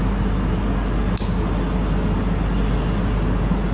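A metal spoon clinks once, a sharp tap with a brief ringing tone, over a faint steady room hum.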